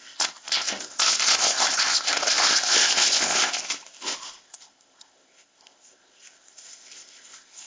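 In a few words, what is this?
card pack wrapper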